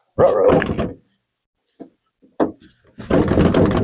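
Clunks and knocks of a BMW E39's hood latch and release being worked by hand through the empty kidney-grille opening, in two groups: one about half a second in and another near the end.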